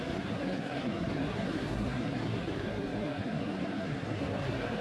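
OHV clone single-cylinder kart engines running at racing speed on a dirt oval, a steady engine drone.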